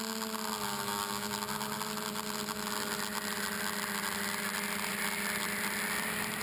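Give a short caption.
Electric motors and propellers of an RC aircraft running in flight, heard from its onboard camera.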